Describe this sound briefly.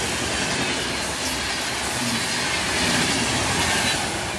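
Swarna Shatabdi Express, hauled by a WAP-7 electric locomotive, passing at full speed.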